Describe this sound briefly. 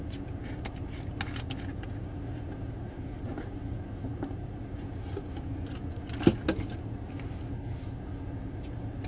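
Steady low hum inside a car's cabin, with scattered light clicks and taps from a hand-held phone being handled.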